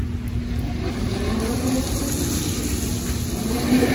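Segway Ninebot GoKart Pro's electric drive motor whining as the kart speeds across the lot. Its pitch rises and falls with the throttle, over a steady low rumble.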